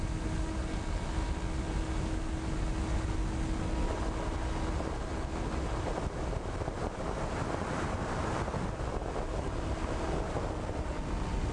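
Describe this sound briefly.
Electric motors and propellers of a small camera drone, heard from its onboard camera: a steady whine over heavy wind rumble on the microphone.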